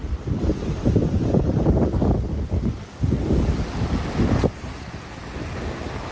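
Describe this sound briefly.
Wind buffeting the microphone over the wash of surf breaking on a rocky shore. It gusts and eases, with a couple of brief lulls.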